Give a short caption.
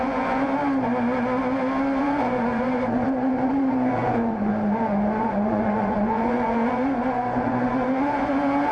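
Rally car's engine at high revs, heard from inside the caged cockpit. Its pitch climbs and dips with throttle and gear changes on a twisty stage.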